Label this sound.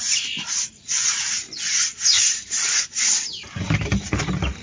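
brush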